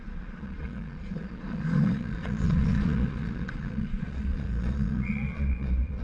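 Ice hockey scramble at the net: skates and sticks clattering, with several sharp stick-and-puck hits one and a half to three and a half seconds in, then a referee's whistle, one steady blast just under a second long about four and a half seconds in, stopping play.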